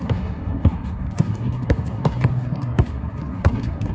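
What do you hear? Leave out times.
Basketball being dribbled on a hard court.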